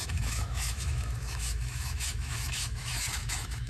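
A stack of 1987 Donruss cardboard baseball cards being flipped through by hand. Each card slides against the next, giving a faint, irregular run of scuffs and rubs.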